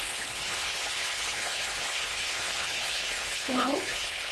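Chicken breasts sizzling steadily in hot vegetable oil in a frying pan.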